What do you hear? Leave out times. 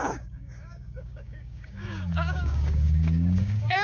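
Land Rover Discovery engine revving hard and easing off again and again as it is driven through deep mud.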